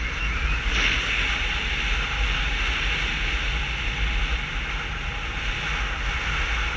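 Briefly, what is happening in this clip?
Wind rushing over a GoPro's microphone in paraglider flight.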